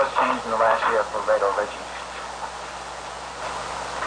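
Indistinct talking for about two seconds, then a steady hiss of tape or room noise under the recording.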